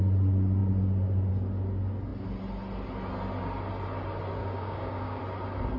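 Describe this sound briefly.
Otis hydraulic elevator's power unit humming steadily as the car travels, heard from inside the car.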